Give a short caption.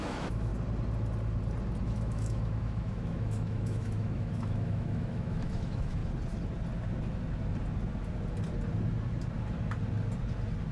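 A bus engine running with a steady low drone, heard from inside the passenger cabin, with a few light clicks and rattles.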